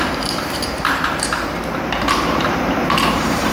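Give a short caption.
Scattered metallic clinks and taps of a wrench and brass plumbing fittings as a braided flexible hose is screwed onto the brass valve of a water heater and tightened.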